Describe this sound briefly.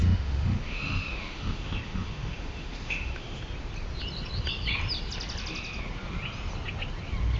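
Mixed morning birdsong: several songbirds chirping and trilling over one another.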